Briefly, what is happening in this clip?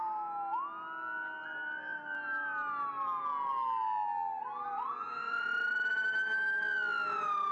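Fire engine sirens on a code 3 response: several siren tones overlapping, rising and falling in long wails.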